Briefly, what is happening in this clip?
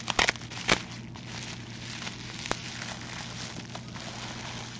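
Bubble wrap crinkling and crackling as a beaded necklace is pulled out of a bubble-wrap pouch.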